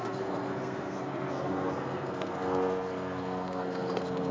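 1-inch-scale live steam locomotive running along the track with a loaded train of riders: a steady low hum with faint, rhythmic clicking.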